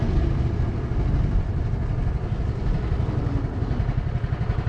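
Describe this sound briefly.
Go-kart engine heard from on board the kart.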